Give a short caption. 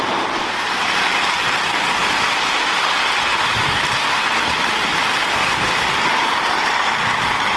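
Lionel O gauge model trains running on three-rail track: the Southern Crescent steam locomotive and its passenger cars pass with a steady rumble and clatter of metal wheels and motor.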